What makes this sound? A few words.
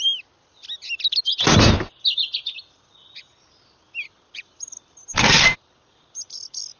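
birds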